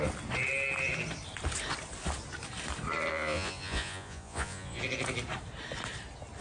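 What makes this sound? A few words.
sheep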